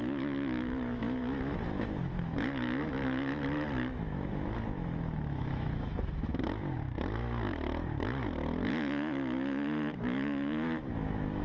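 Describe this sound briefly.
Suzuki motocross dirt bike engine revving hard and backing off over and over as the bike is ridden around the track, its pitch climbing on the straights and dropping into the turns.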